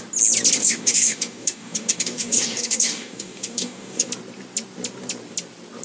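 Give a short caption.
Hummingbirds squabbling at a nectar feeder.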